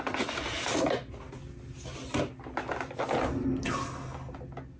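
Cardboard packaging being handled: a boxed figure slid out of a brown cardboard shipping box, rustling and scraping, with a few light knocks about halfway through.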